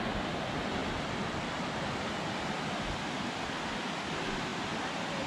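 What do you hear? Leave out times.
Steady rush of mountain water, a continuous even noise.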